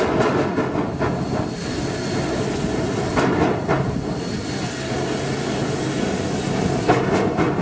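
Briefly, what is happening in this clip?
Small steam locomotive No. 201 working slowly under a heavy load. A steady hiss of steam runs throughout.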